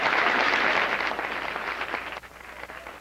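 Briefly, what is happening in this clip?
Audience applauding, many hands clapping.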